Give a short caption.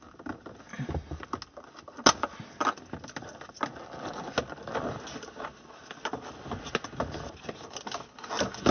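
Plastic handling noise from a Nissan Maxima instrument cluster being moved by hand after its wiring connectors are unplugged: scattered clicks and knocks of the plastic housing.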